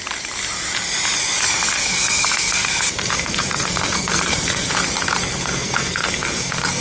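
Aerosol spray can of black primer hissing steadily as it sprays paint onto a globe.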